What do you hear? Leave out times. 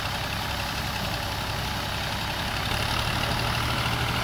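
Fiat 480 tractor's three-cylinder diesel engine running steadily under load while powering a wheat thresher.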